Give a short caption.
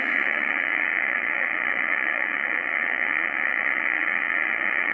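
Icom IC-R8600 shortwave receiver playing steady band noise on the 20-metre amateur band in upper sideband: an even, muffled hiss with no highs and no clear station.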